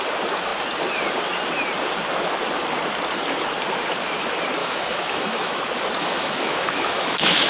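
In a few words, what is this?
creek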